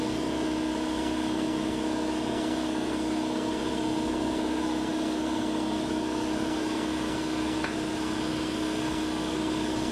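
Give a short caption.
Power drill running at a steady speed, a constant loud hum that holds one pitch throughout, as the bit works at drilling out a broken cobalt drill bit stuck in a bolt.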